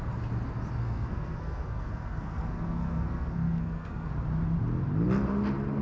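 Car driving: a steady engine hum with road noise. About four and a half seconds in, the engine note rises as the car accelerates.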